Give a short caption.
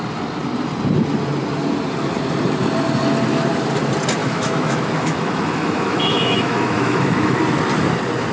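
A large tractor drives past close by.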